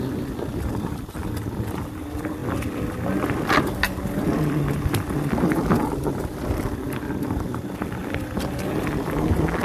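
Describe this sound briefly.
A trail bike ridden along a forest single-track trail: a droning motor note that rises and falls with the riding, over rattle and rushing air on the phone microphone.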